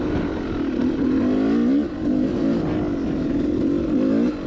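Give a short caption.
Yamaha YZ250X 250 cc two-stroke single-cylinder dirt bike engine under way.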